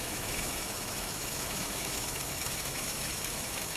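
Steady sizzling of a thick strip steak searing in a cast iron pan inside a gas-fired pizza oven. A faint click near the end.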